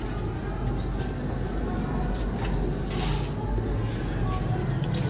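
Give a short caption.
Insects trilling steadily: a faint, continuous high-pitched drone, with a few faint clicks scattered through it.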